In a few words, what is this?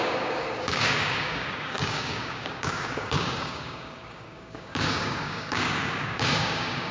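basketball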